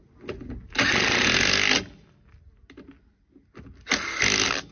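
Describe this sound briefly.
Cordless impact wrench hammering in four short bursts, driving wheel nuts onto a ute's wheel studs.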